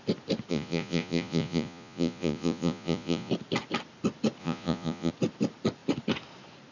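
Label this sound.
felting needle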